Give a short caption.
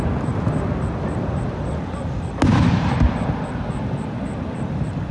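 Aerial firework shells bursting.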